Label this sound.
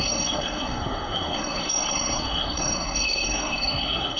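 bells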